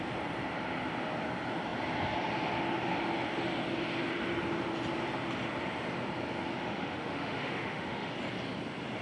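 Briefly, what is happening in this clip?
Jet airliner engines running steadily at low power as airliners taxi and roll.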